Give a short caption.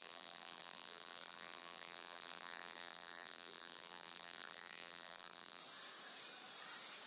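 Insects buzzing in one steady, high-pitched drone that never breaks.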